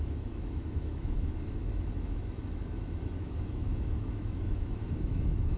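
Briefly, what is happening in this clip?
Diesel freight locomotive rumbling low and steady as it rolls slowly toward the listener, with no horn sounding.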